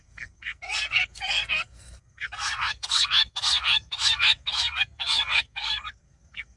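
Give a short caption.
Quail calling.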